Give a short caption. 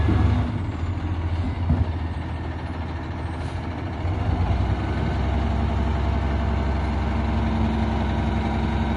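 Peterbilt 348 rear-load garbage truck's diesel engine running with a steady low rumble, broken by a couple of short sharp sounds.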